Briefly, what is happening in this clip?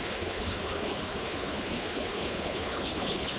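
Forest ambience.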